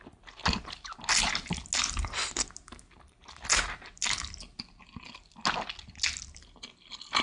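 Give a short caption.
Close-miked eating sounds of a person slurping and chewing spicy instant ramen noodles.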